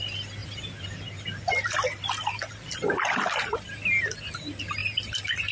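A hooked snakehead (murrel) thrashing and splashing at the water's surface as it is reeled in: a short splash about two seconds in, a louder one just after three seconds, and another near the end.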